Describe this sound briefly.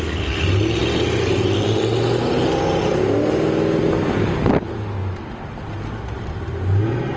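2007 Corvette Z06's LS7 V8 through long-tube headers, an X-pipe and a Corsa Sport cat-back exhaust, accelerating hard through the gears. The pitch climbs, drops at each upshift, and climbs again several times.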